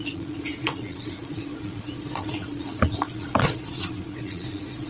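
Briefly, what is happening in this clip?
A few soft clicks and knocks over a steady low hum.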